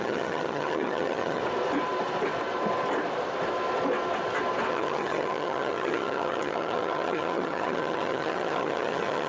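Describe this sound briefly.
Class 234 diesel locomotive rolling slowly at walking pace.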